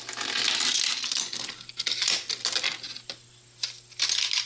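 Wartime silver nickels clinking and sliding against each other as a roll is tipped out of a plastic coin tube onto a wooden desk. There is a dense run of clinks for the first couple of seconds, then a shorter cluster near the end.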